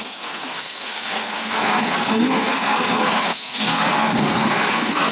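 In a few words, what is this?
air hiss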